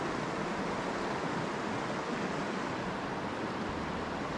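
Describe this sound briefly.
Rocky stream rushing steadily over a shallow riffle, an even white-water hiss.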